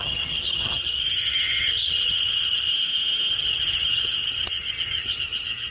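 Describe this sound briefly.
Haruzemi (spring cicada) singing.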